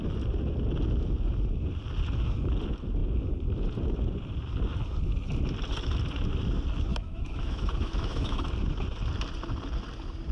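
Wind buffeting the microphone of a fast-descending downhill mountain bike, mixed with the rumble of its tyres on a dirt trail, with a couple of sharp knocks from the bike near the end.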